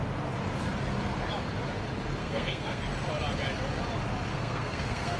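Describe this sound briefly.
Steady, loud city street din: traffic noise mixed with background voices.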